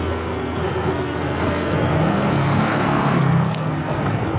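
Road traffic going past: a steady noise of traffic, with one vehicle's engine swelling about two seconds in and fading away near the end.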